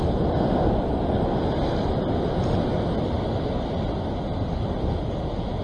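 Ocean surf washing over a rock ledge, a steady rushing noise, with wind buffeting the microphone.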